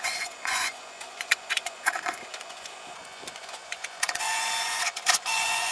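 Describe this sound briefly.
Clicks, taps and rattles of metal electrical boxes, screws and wiring being handled and taken down from a ceiling.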